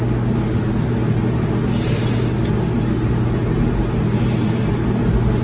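Steady low hum of room machinery, with a few faint clicks and rustles from about two seconds in as nylon cave line is pulled through a knot and a metal bolt snap is handled.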